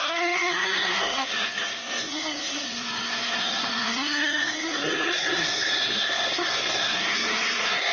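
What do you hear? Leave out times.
Small nitro engine of a radio-controlled monster truck revving hard and easing off again and again, a high whine rising and falling in pitch as it is driven around and jumped.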